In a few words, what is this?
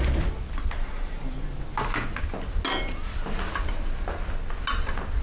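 dishes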